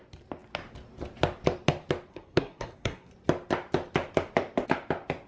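Metal utensil mashing guacamole in a mixing bowl: quick, even knocks of the utensil through the avocado against the bottom of the bowl, about five a second.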